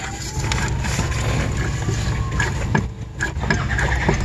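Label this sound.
fuel priming pump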